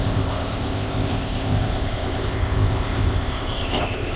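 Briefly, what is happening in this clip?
Diesel engine of heavy earthmoving machinery running steadily with a deep hum.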